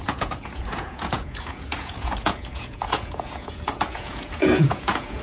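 Scissors clicking and snipping at a plastic blister pack, with scattered light clicks and crackles of the plastic. One louder crackle stands out about three-quarters of the way through.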